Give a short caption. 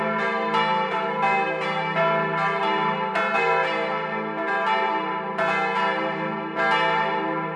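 Church bells cast by the Otto foundry of Hemelingen in 1951, swung electrically in their tower and heard from inside the belfry.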